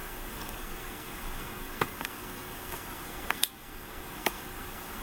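Computer mouse clicking a handful of times at uneven intervals over a steady hiss and hum of room noise.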